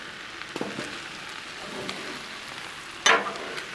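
Chicken and vegetables sizzling on the hot steel of a Blackstone flat-top griddle, while metal spatulas scrape across the cooktop, pushing the food into a pile. A sharper, louder metal clatter comes about three seconds in.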